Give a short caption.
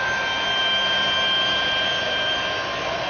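Electric rotary polisher whining steadily as its pad works polishing compound over car window glass.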